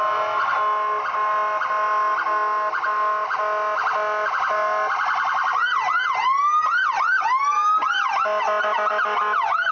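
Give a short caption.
Sirens of several parade fire trucks and emergency vehicles sounding at once: overlapping wails and rapid yelps.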